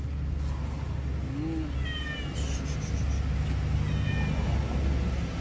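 A wet long-haired cat meowing several times, in short calls that fall or arch in pitch, while being held for a bath it dislikes. A steady low rumble runs underneath.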